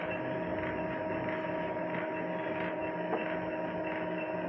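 Steady mechanical hum with several steady tones in it, starting abruptly just after the start.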